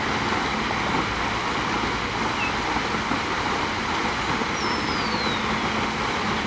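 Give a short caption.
Steady rushing background noise.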